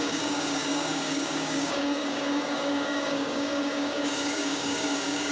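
Kenwood stand mixer's electric motor running steadily, driving its meat-grinder attachment as it grinds chunks of raw sirloin. A constant motor hum with a steady pitch.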